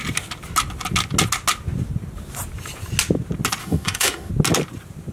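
Irregular sharp metallic clicks and clacks from handling a bolt-action precision rifle, with a detachable magazine being worked in and out of the magazine well. The loudest clacks come about a second in and again around four seconds in.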